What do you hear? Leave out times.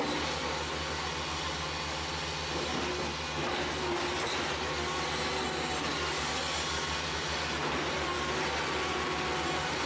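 Caterpillar tracked hydraulic excavator running steadily as it works its boom and bucket, a continuous diesel engine drone with a few sharp knocks.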